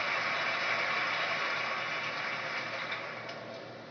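Audience applause, starting abruptly and slowly dying down.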